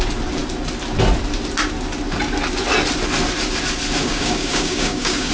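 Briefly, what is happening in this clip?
Kitchen clatter at a gas stove during stir-frying: a few sharp knocks.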